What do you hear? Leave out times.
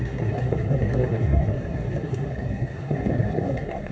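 Scuba diver breathing through a regulator underwater.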